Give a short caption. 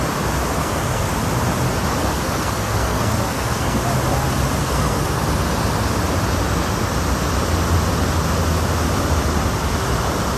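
Large outdoor fountain's jets splashing and falling into the basin: a steady rushing hiss of water, with a low rumble underneath.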